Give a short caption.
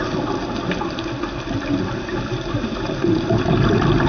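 Scuba diver's regulator breathing underwater.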